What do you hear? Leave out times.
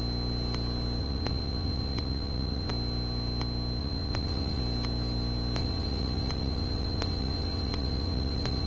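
Steady cabin drone of a single-engine Cessna Skyhawk in level flight, heard through the aircraft intercom as a low, even hum with a thin high whine and faint regular ticking.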